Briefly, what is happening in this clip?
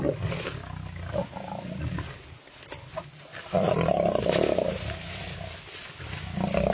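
A group of lions growling and roaring as they fight over a kill.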